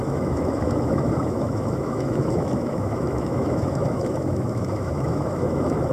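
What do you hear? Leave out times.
Underwater noise: a steady low machine rumble carried through the water, with the hiss of air bubbling out of surface-supplied diving helmets.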